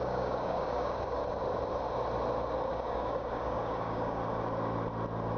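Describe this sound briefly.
A car driving on the road: a steady engine drone under loud tyre and road noise.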